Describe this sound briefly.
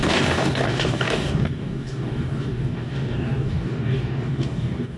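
Chef's knife chopping carrots on a wooden cutting board, a steady series of knocks on the board.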